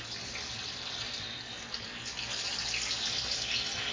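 Marinated, cornflour-coated chicken pieces sizzling and crackling in hot oil in a steel kadai. It grows louder about halfway through as more pieces go in.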